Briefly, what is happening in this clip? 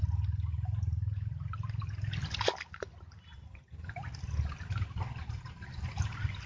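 Hands digging in shallow muddy stream water to open up an eel's burrow, with wet splashing, dripping and squelching of mud.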